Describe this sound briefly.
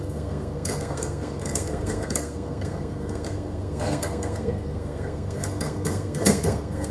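Small metal clicks and clinks of a washer and nut being fitted and turned by hand on a steel threaded rod at a plastic bar clamp.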